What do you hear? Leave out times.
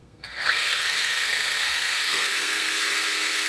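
Hosim 1/16 scale RC truck's 2845 brushless motor and drivetrain run up to high speed under throttle, a loud, steady, high-pitched whir.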